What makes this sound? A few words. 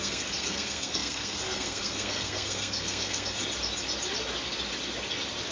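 leafbird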